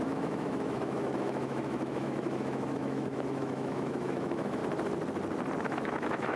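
Small helicopter's engine and rotor running steadily, heard from on board as it flies low. The sound cuts in abruptly just after the start.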